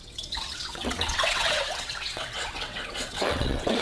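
Liquid poured from a bottle splattering onto a person's head and into bathwater, growing louder about a second in. Near the end, heavier splashing of bathwater as the person jerks upright in the tub.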